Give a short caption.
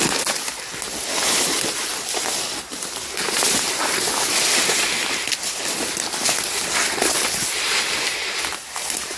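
Tall dry weeds and brush rustling and crackling against clothing and the camera as people push through on foot, with footsteps.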